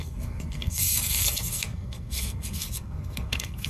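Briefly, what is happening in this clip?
Scattered clicks, scrapes and rustles of small objects being handled.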